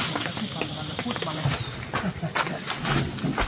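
Irregular crackling and rustling of dry leaf litter, twigs and grass thatch as people walk through it carrying bundles of thatch panels, with faint voices in the background. A loud close rustle of thatch comes right at the end.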